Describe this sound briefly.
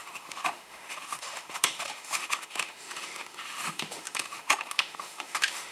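Hands handling electrical wires in a plastic wall switch box: a steady run of small irregular clicks, rustles and scrapes as the wires are pulled and worked loose.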